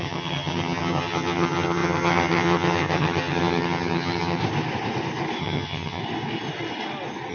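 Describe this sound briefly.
Tyres dragged on ropes across a gravel ground.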